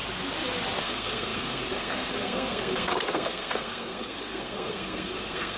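Scallops sizzling steadily as they sear in a hot frying pan. About three seconds in, a short burst of clicks as metal tongs knock against the pan while the pieces are turned.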